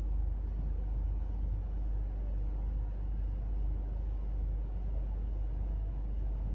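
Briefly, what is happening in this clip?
Steady low rumble with an even hiss over it, unbroken and without distinct events, like a machine or engine running in the background.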